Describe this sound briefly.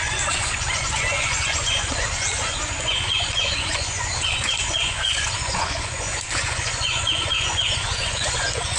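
Forest ambience.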